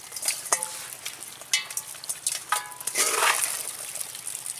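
A stainless steel bowl scraping and clinking against a woven bamboo basket as it scoops up a heap of small wet fish, with the fish rustling and slithering. Several sharp clinks, some with a short metallic ring.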